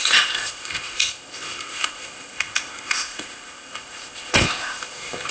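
Clicks of a utility knife's blade being pushed out, then small ticks and scraping as the blade shaves at the plastic tab on a car battery's base, with one sharp knock about four and a half seconds in.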